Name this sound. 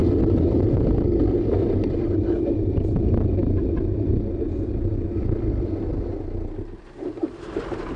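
vehicle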